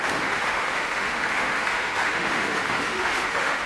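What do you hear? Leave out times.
Audience applauding steadily.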